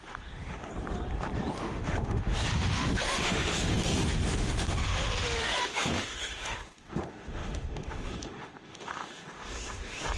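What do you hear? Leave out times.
Traxxas XRT 8S electric RC truck driven hard over grass: its brushless motor whines up and down in pitch with each throttle burst, over a constant rush of tyre and drivetrain noise.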